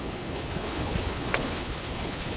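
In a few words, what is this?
hiss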